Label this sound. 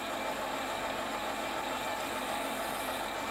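lathe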